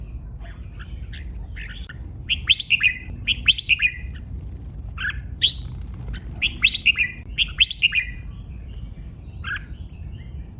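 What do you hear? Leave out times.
Red-whiskered bulbuls singing.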